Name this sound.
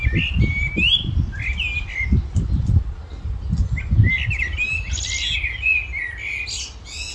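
songbird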